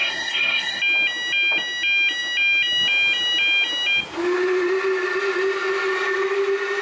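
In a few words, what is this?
steam train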